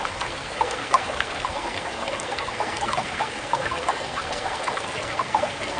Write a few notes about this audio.
Brook, In the river, stream, traffic sound, birds, Zoom H2n MS+XY